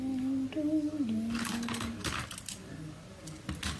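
A young girl humming a few held notes, stepping down in pitch and stopping about two seconds in. A few light taps and clicks follow as markers and stencils are handled on the table.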